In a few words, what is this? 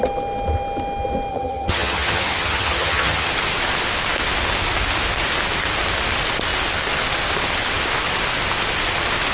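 rain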